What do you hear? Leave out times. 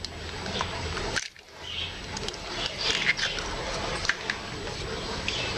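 Eggs cracked one after another on the rim of a stainless steel bowl.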